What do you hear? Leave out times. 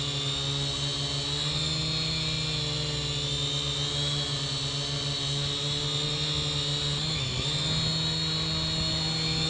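Kaideng K70C quadcopter's motors and propellers whirring steadily in a hover, heard up close from a GoPro carried on the drone itself.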